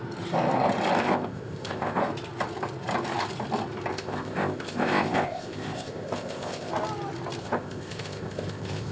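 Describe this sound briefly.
Plastic ride-on toy wheels rolling and rattling over concrete, with irregular clattering knocks.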